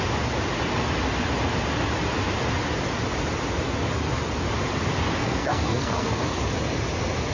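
Fast mountain stream rushing over rocks in whitewater rapids, a steady, even rushing of water.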